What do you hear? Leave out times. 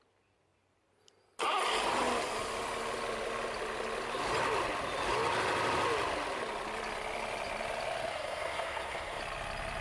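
Restored Mercedes-Benz M180 straight-six, running out of the car on a test stand, started with the key: near silence.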